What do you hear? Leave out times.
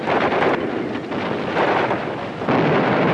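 Battle sounds.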